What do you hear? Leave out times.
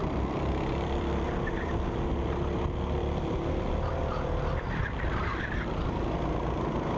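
Racing kart engine heard on board at speed, its pitch climbing steadily on the straights and dropping sharply as the throttle is lifted for the corners, several times. A steady low rumble of wind and chassis vibration runs under it.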